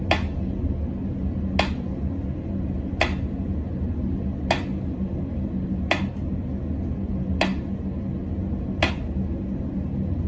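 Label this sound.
metronome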